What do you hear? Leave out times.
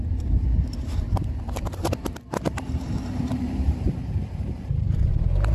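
A car tyre rolling over and crushing small objects: a crisp packet, a pile of coins and plastic paint pots, giving sharp crackles, crunches and clinks in several bursts.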